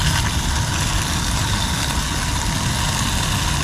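Gas canister camping stove burning steadily under a pan of chicken pieces frying and sizzling.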